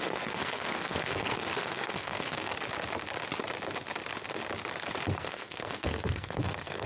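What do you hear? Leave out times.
Rain falling on a tarp overhead: a dense, steady patter of many small drop hits.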